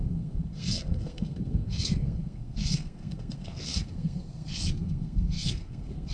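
Fly line being stripped in by hand during a retrieve, about seven short hissing zips roughly one a second, over a low steady rumble.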